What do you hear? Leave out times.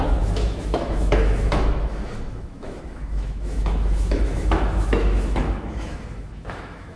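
Hurried footsteps climbing stairs, a steady run of thuds from each step.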